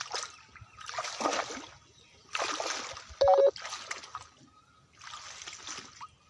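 Footsteps swishing through wet waterside vegetation, about one step every second and a quarter. There is a short, loud pitched note about three seconds in.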